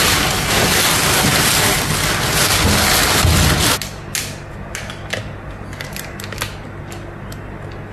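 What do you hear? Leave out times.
Plastic bags crinkling and rustling around suitcases as the cases are handled, with several heavy thumps of the suitcases being moved and set down.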